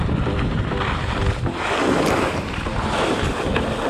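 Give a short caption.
Wind rushing over the camera microphone while skiing downhill, with skis scraping across the snow, the noise swelling and easing with each turn.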